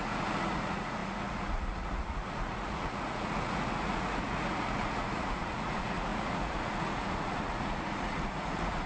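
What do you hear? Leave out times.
Fendt 936 tractor's six-cylinder diesel running steadily under load, driving the Hawe grain cart's unloading auger as grain pours into a truck trailer, with a few heavier knocks along the way.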